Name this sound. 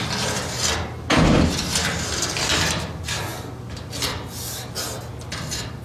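knocks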